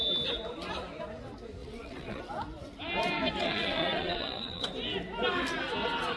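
Players' voices calling out and talking on the court. A loud, drawn-out shout comes about three seconds in and another near the end.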